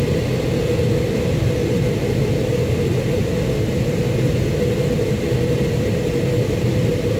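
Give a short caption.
Boeing 777-300ER cabin noise in flight beside the wing: the GE90-115B turbofans' steady deep rumble and rushing airflow, with a faint steady high whine over it.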